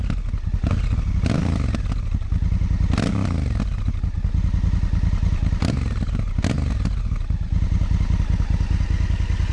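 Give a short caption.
Honda CRF1000L Africa Twin's parallel-twin engine idling through a Leovince LV One slip-on exhaust.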